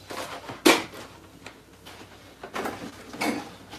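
A few knocks and light clunks of packages and containers being handled and set on a kitchen cabinet shelf, the sharpest about a second in.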